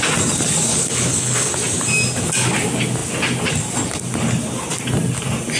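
Rustling handling noise from a phone being moved about, with scattered clicks and one sharp knock about two and a half seconds in.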